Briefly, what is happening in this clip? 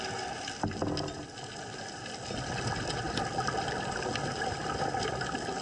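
Muffled steady hum of a boat engine with water noise around it, as heard by an underwater camera.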